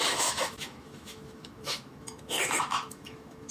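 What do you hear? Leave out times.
Spoon and chopsticks clinking and scraping on small ceramic dishes while chili sauce is spooned onto a plate of dumplings.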